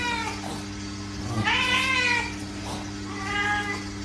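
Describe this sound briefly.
Cat yowling in protest, about five drawn-out meows that rise and fall in pitch, while a small dog climbs on it. A steady low hum runs underneath.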